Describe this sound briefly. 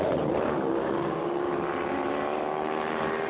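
Classic racing sidecar outfits' engines at full throttle, passing one after another. Each engine note swells and fades, its pitch rising and falling as the machines pass and change gear.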